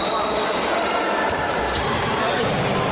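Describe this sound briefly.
Futsal ball being kicked and bouncing on an indoor court, with players shouting, all echoing in a large hall.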